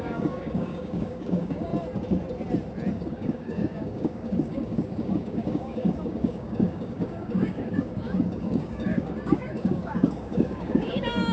Oxford Circus Underground Station, Oxford St, Soho, London, UK - Extinction Rebellion: Distant band and general hubbub